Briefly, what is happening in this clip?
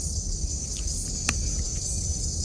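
Insects chirring steadily in a high, even band over a low rumble.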